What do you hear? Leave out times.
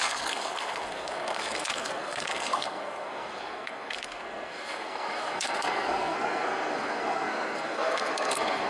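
Shallow river water running over pebbles, with a hooked pink salmon splashing in the shallows as it is drawn in on the line.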